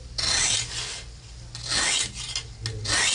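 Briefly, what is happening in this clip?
Lansky sharpening hone scraped along the edge of a folding knife held in the Lansky clamp, stone rasping on steel.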